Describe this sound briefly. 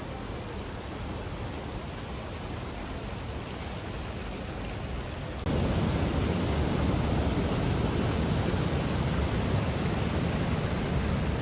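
Steady rush of falling water.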